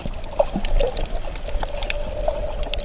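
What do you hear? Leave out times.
Underwater sound picked up by a camera below the surface over a shallow coral reef: a low rumble with a steady hum and scattered sharp clicks and crackles.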